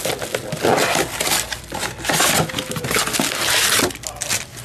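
Trading-card pack wrappers crinkling and being torn open, with irregular crackles and clicks from handling the wrappers and cards; the crinkling is densest about halfway through.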